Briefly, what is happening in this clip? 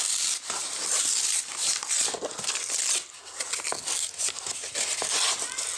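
Parcel packaging, a plastic mailing wrap over cardboard, crinkling and tearing as it is forced open by hand, in a dense run of irregular crackles and rips. It is tough to get through.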